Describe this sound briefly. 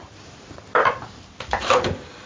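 Glazed clay cooking pot handled with a few light knocks of its lid and base against the board.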